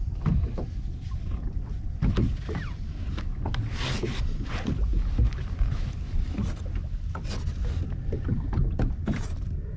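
Steady low wind-and-water rumble around a small boat at anchor, with scattered knocks, clatters and rustles as the anchor line and its ring are handled over the bow rail.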